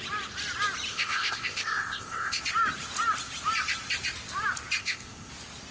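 A run of short, arched chirping calls, several a second, mixed with scattered sharper high-pitched ticks.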